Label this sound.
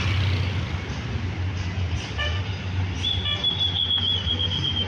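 bus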